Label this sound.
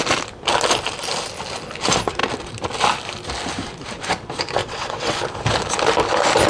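plastic bag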